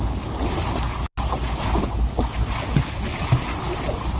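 Fountain jet splashing steadily into a shallow pool, with small splashes and droplets as a Boston terrier paddles through the water. The sound cuts out for an instant about a second in.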